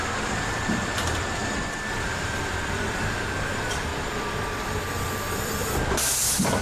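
Scissor-type car lift lowering a car, running with a steady mechanical hum and a faint whine. A short loud hiss comes near the end as it settles.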